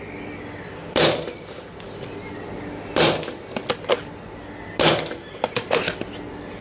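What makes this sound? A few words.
airsoft rifle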